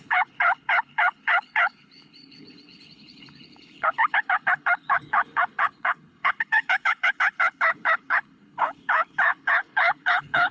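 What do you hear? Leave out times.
Turkey mouth call blown by the hunter.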